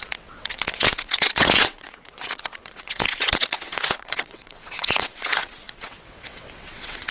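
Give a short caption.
Foil wrapper of a Yu-Gi-Oh booster pack being torn open and crinkled.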